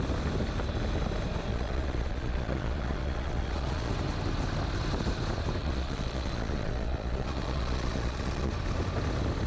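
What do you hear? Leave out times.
Honda NC700X's parallel-twin engine running steadily under way, with wind rushing over an unshielded microphone.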